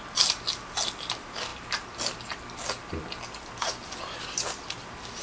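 Close-miked biting and chewing of an asparagus spear: a run of irregular crisp crunches and wet mouth clicks.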